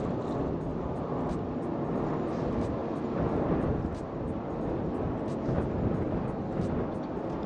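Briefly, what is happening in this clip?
Steady wind noise rushing over the microphone, with a faint low drone underneath.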